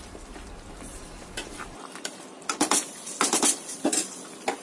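Metal spoon clinking and scraping against a metal cooking pot as a thick vegetable sambar is stirred, with a quick run of sharp clinks in the second half. A low background hum stops about two seconds in.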